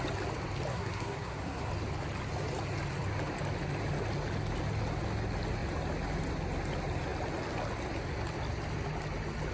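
Steady rush of river water flowing over a rocky bed.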